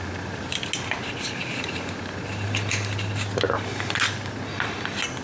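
Screwdriver clicking and scraping against the metal parts of a Kwikset doorknob as it is twisted to release the spindle: a scatter of light, sharp metallic clicks spread unevenly over several seconds.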